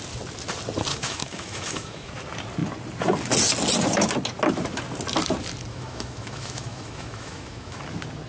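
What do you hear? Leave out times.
Footsteps in dry grass and leaves with scattered knocks and clunks as gear is handled in a canoe.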